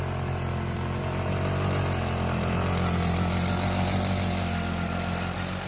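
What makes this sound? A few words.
vehicle engine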